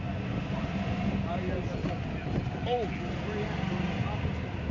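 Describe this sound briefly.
Small vehicle's engine running steadily while riding through streets, under a dense low rumble of road and wind noise.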